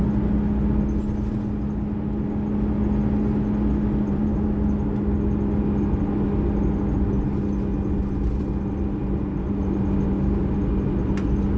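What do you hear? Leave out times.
Scania DC13 13-litre six-cylinder diesel of a bus running under way, a steady drone.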